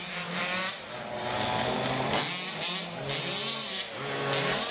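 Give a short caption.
Several 1/5-scale RC cars' small two-stroke petrol engines buzzing as they race, their pitch rising and falling over and over with the throttle, the engines overlapping.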